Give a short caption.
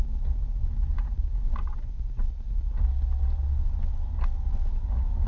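Steady low rumble of a car driving slowly, heard from inside the cabin, with scattered small clicks and knocks.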